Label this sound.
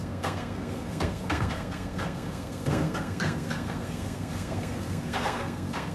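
kitchen clatter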